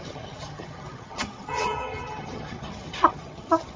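Giriraja hens clucking while foraging in a coop: a steady held note of about half a second near the middle, then two short, sharp clucks near the end, which are the loudest sounds.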